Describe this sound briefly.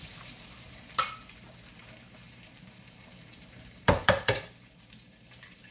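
Eggs cracked one after another onto a hot electric griddle.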